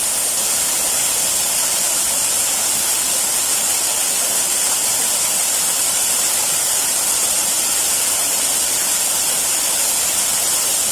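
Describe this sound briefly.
Small waterfall pouring in thin streams down a rock face into a shallow pool: a steady rush of falling, splashing water.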